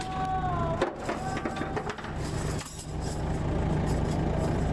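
An engine runs steadily with a low hum. A drawn-out pitched cry comes at the start and again about a second in, and a flurry of clicks and knocks falls between about two and three seconds.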